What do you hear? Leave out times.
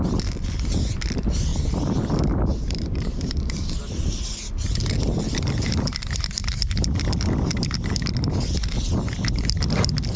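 Aerosol spray-paint can hissing on and off in bursts, over a steady low rumble from wind and handling on the body-worn microphone, with scattered clicks and crunches of movement in snow.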